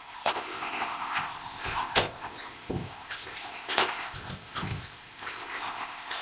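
Knocks and clanks of a metal smoker cabinet being worked by hand, its door swung shut, as separate sharp hits a second or two apart. The sound cuts off suddenly near the end.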